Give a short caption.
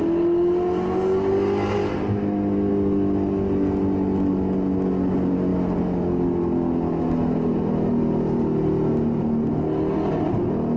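Audi R8's 4.2-litre V8 breathing through an Armytrix titanium valvetronic exhaust, heard from inside the cabin while driving through a road tunnel.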